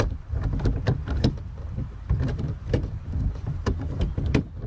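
Hard plastic clicks and knocks at irregular intervals as a fishing rod holder is handled and seated on its wooden mount, over a steady low rumble.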